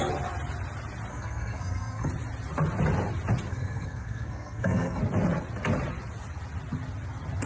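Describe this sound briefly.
Hard plastic clacks and knocks of Milwaukee Packout modular tool cases being handled: the stacked cases and the cart's top tray are knocked, latched and lifted apart in a string of separate sharp impacts.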